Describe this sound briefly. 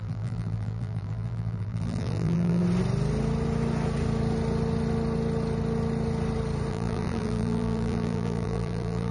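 Billy Goat truck-loader leaf vacuum's gas engine starting and idling low.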